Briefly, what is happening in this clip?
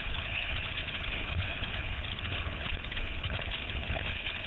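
Wind buffeting the camera microphone and water rushing past a kiteboard riding over choppy sea. A few sharp slaps break through as the board strikes chop.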